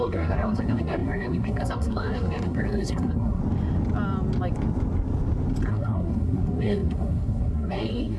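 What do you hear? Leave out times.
Steady low road and engine drone inside a moving car's cabin, with a woman talking over it.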